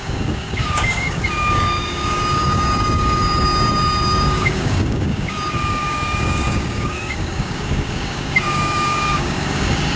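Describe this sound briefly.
A Ford 6.0L V8 turbo diesel runs steadily to drive the hydraulics while the Palfinger PSC3200 crane is worked.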